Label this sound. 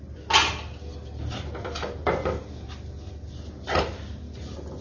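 spatula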